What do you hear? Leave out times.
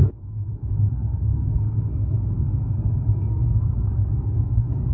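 Low rumbling handling noise from a camera swinging on a wrist strap as its wearer walks, with several sharp knocks as the camera bumps about.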